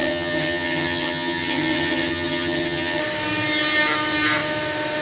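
CNC router spindle turning a 3 mm single-flute solid carbide end mill at 18,000 rpm, cutting frames out of 6 mm polyethylene sheet in one full-depth pass: a steady whine over a hiss of cutting. There is a brief rising sound about four seconds in.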